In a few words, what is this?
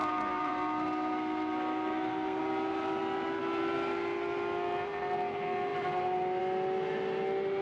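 motorcycle engine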